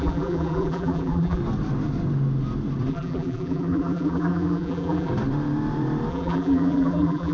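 MINI rally car's engine heard from inside the cabin while driving a stage flat out, its revs rising and dropping several times as the driver works through the gears.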